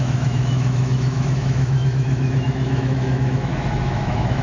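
A car engine idling steadily nearby, a low even hum with no revving.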